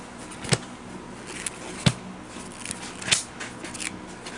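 Thin pages of a thick printed catalogue being flipped by hand one after another: a crisp paper flick or slap about every second, with light rustling between.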